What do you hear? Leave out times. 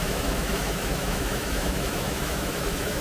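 Steady rushing of an artificial waterfall cascading down a rock face.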